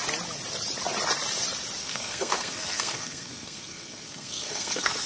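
Shallow water sloshing, with several short splashes, and wet grass rustling as a person wades and reaches by hand into a flooded, weedy rice field.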